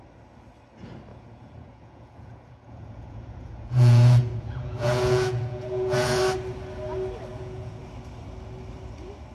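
Paddle steamer Waverley's steam whistle sounding three short blasts, each a hissing, chord-like tone about half a second long, with the tone ringing on for a couple of seconds after the last. Three short blasts is the ship's signal that her engines are going astern.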